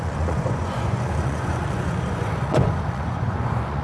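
A Mercedes-Benz Sprinter van's driver's door shutting once, a single sharp slam about three-quarters of the way through, over a steady low background hum.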